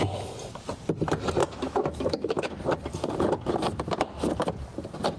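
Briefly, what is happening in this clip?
Plastic door trim panel of a Volkswagen Mk7 Golf being pried and pulled off the door: continual scraping of plastic with many sharp clicks and knocks as its retaining clips are worked loose.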